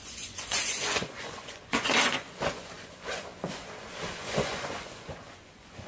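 Handling noises: a padded jacket rustling and a few small metallic clinks like coins or keys, the loudest rustle about one and a half seconds in, then soft footsteps across a wooden floor.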